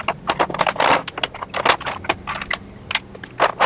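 Machined steel skate parts and bearings clinking and knocking against each other and the metal workbench as they are picked up and set down, a quick irregular run of sharp clicks, sped up by fast-forward. The loudest knock comes about two seconds in.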